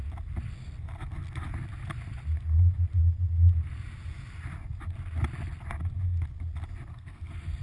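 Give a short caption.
Wind buffeting the microphone of a pole-mounted action camera as a snowboard slides through fresh powder. A low, gusting rumble runs underneath, while the hiss of the board in the snow swells and fades with each turn.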